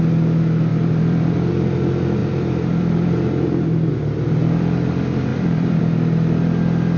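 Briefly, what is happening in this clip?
A side-by-side UTV's engine running under way on a gravel trail, heard from inside the cab.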